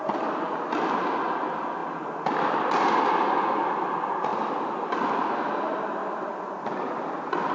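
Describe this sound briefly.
Frontenis rally.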